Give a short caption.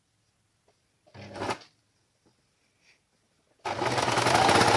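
Electric household sewing machine stitching a seam through fabric, run in two bursts.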